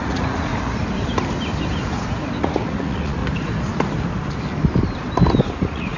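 Sharp, irregular clicks of racket-sport play, hits a second or more apart over a background of room noise. The loudest pair of hits comes a little over five seconds in, with a short high squeak.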